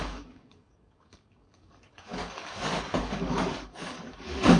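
Large plastic bag rustling and crinkling as it is handled: a short burst at the start, then continuous crinkling from about two seconds in.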